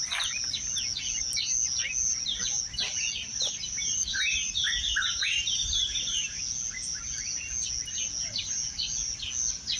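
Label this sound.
birds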